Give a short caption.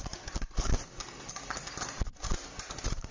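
DS4007 twin-shaft e-waste shredder's toothed cutters crunching and cracking rigid plastic sheets in a dense run of snaps.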